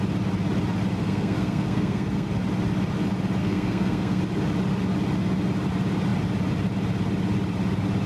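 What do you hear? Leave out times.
De Havilland Canada DHC-2 Beaver seaplane's engine and propeller droning steadily in cruise flight, a constant low hum with no change in pitch or level.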